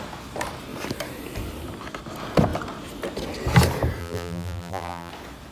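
A few irregular knocks and thuds on the timber boards of a wooden shed, with a heavier, deeper thud about three and a half seconds in.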